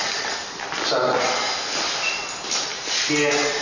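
A man's voice saying a couple of words, with quiet room tone between them and one faint knock shortly before the second word.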